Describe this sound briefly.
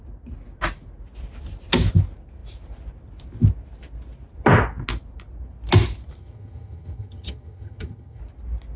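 Bonsai pliers snapping and crushing the dry deadwood of a Japanese white pine to shorten the jin: a string of sharp cracks.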